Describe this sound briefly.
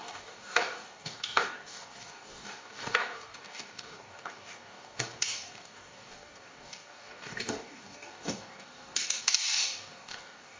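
Scattered clicks and knocks as a jar and lid are handled and fitted onto an electric mixer grinder.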